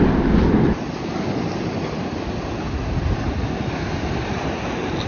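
Surf washing in over rocks and sand in a steady hiss. For the first second, a louder low rumble of wind buffeting the microphone stops abruptly.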